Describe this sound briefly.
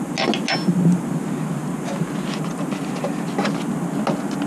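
Scattered light clicks and knocks from hands handling a plastic coolant jug and the degas tank's metal pressure cap.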